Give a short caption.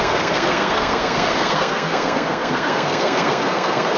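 Steady rush of a flowing river.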